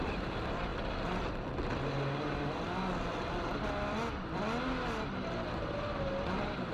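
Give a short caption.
RSK Kartcross's Yamaha MT-09 three-cylinder motorcycle engine at racing speed, heard from on board, its pitch rising and falling repeatedly as the driver revs it through the corners.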